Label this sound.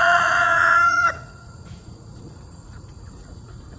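rooster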